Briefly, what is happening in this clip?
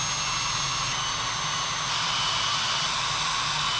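Cordless drill whining as it bores 3/32-inch pilot holes through an aluminium wing-spar cap strip into a wooden backing board.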